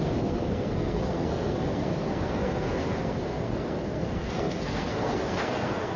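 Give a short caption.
Sea surf washing in on a rocky shore in slow swells, with wind buffeting the microphone.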